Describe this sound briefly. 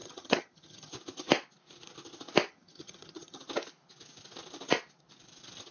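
Knife slicing the rind off a whole pineapple in downward strokes.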